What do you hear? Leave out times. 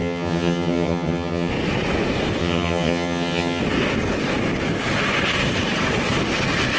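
Boeing 787-8 Dreamliner's GEnx-1B turbofans on final approach.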